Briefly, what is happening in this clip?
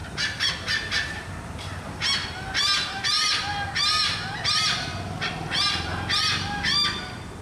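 Hornbill calling.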